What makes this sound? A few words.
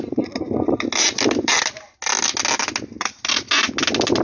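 packing tape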